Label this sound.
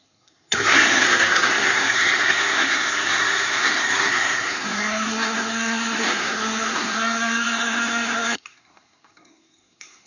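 mixer grinder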